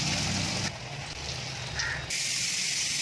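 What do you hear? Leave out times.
Chana vadas deep-frying in hot oil.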